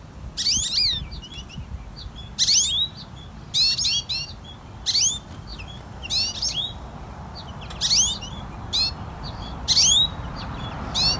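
American goldfinches calling from a tree: short clusters of quick rising chirps, repeated every second or two. The owner takes the calling for the adults trying to distract him from their fledglings.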